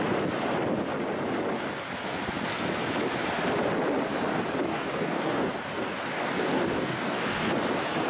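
Sea surf: small waves breaking and washing over rocks, a continuous rushing that swells and eases as each wave comes in.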